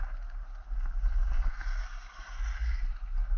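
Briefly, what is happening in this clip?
Wind buffeting the microphone of a moving camera, with the hiss of skis sliding and carving over groomed snow.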